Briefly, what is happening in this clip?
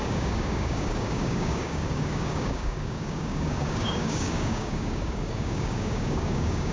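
City street traffic: a steady rumble of engines and passing vehicles.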